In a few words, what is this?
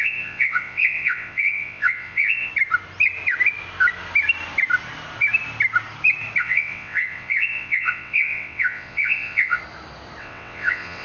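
bulbul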